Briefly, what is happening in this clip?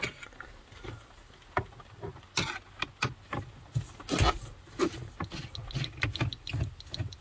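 Scattered small clicks, taps and rattles of a screwdriver and hands working at the plastic centre-console trim of a car while Phillips screws are taken out.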